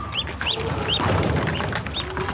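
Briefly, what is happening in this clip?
Muscovy ducklings peeping in short, rising chirps as they feed. A few sharp clicks or knocks cut through.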